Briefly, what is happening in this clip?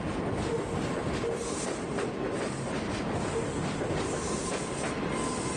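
Bombardier R179 subway train running past on elevated track: a steady rumble with the wheels clicking rapidly over rail joints and a faint, steady high tone.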